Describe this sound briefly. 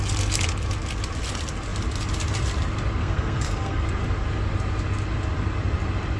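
Steady low rumble of a passenger train running, heard from inside the carriage, with scattered light clicks and crackles over it.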